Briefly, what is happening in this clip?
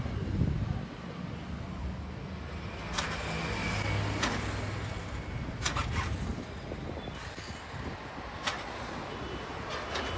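Street traffic with engines running and vehicle horns tooting several times in short blasts. There are a few sharp knocks scattered through.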